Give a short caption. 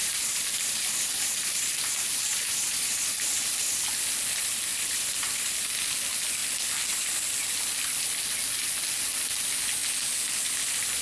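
Steady hiss of shallow flowing water, with faint scattered crunching clicks as an Asian small-clawed otter chews a frog.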